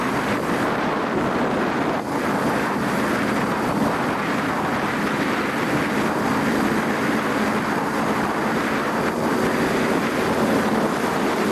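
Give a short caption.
Motorcycle riding along at a steady speed, its engine's hum nearly buried under heavy wind rushing over a helmet-mounted microphone.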